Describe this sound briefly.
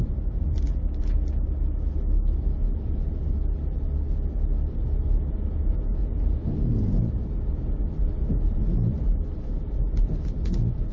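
Car driving on a wet road in rain, heard from inside the cabin: a steady low road and engine rumble with tyre noise.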